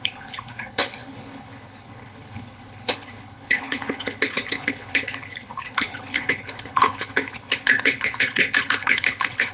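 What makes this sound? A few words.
fork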